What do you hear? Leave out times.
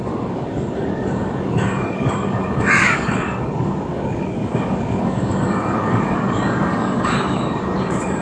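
Red-and-grey LHB passenger coaches of an express train rolling past, a continuous rumble of wheels on the rails. A few crow caws sound over it.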